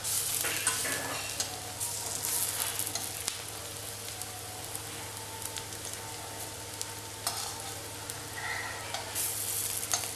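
Lentil fritters sizzling as they deep-fry in hot mustard oil in a steel kadai, with a flat spatula scraping and clicking against the pan as they are turned.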